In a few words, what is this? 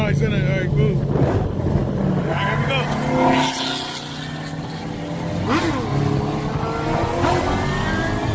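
car engine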